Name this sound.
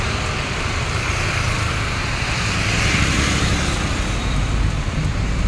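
road traffic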